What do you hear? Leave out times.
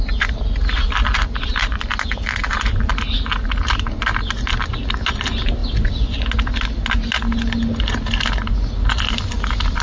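A cat crunching dry kibble from a stainless steel bowl: a steady run of small, crisp crunches.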